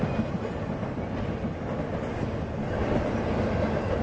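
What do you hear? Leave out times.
Intermodal freight train rolling across a steel truss bridge.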